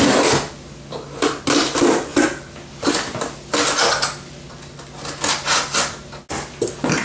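Cardboard shipping box being slit open with a blade and its flaps pulled back: irregular scrapes, tape tearing and cardboard rustles.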